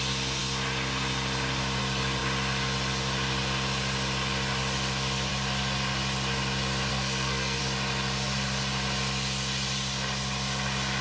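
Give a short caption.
Hypertherm Powermax 30 Air plasma cutter cutting steel plate: the loud steady hiss of the air-plasma arc over the steady hum of the machine's built-in air compressor.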